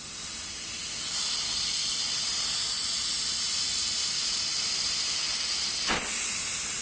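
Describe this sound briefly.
Pressurised R410A refrigerant hissing out of the open end of a split air conditioner's small liquid pipe while the line is flushed: a loud high hiss that surges and drops several times as a fingertip over the pipe end is held and released. The flushing is meant to clear the small pipe, which was not getting cold.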